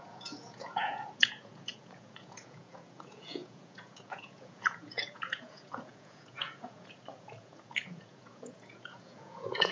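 People chewing and biting pieces of chicken on the bone, close to a clip-on microphone: a stream of small, irregular mouth clicks and smacks.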